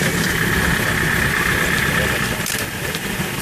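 Two young cheetahs feeding on a duiker carcass, with a couple of faint sharp clicks of chewing and tearing over a low rumble.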